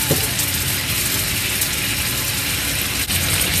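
A steak sizzling steadily in hot oil in a frying pan.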